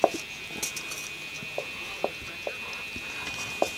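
Irish Wolfhound puppies biting and chewing on pieces of wood: scattered sharp clicks and knocks of teeth on wood, about six in four seconds, the first the loudest.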